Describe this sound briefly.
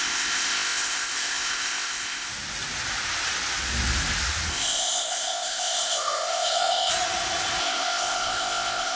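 Direct-drive brushless gearless hub motor of a 48V/52V 1500 W e-bike kit spinning the unloaded rear wheel.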